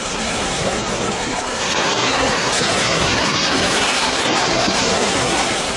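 A steady rushing noise that swells about one and a half seconds in and eases off near the end.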